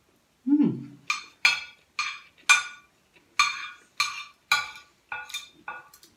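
Metal spoon and fork clinking and scraping against a plate as food is cut and gathered: about a dozen sharp clinks, roughly two a second, starting about a second in. A short low hum comes just before the first clink.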